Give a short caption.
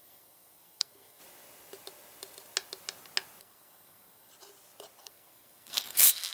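Small hand-handling sounds of a plastic bottle, a metal mesh strainer and a plastic part: scattered light clicks and taps.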